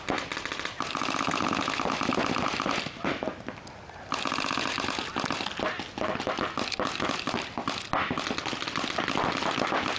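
Paintball markers firing in fast, overlapping strings of shots, several guns at once. The firing stops for about a second a little past the middle, then starts again.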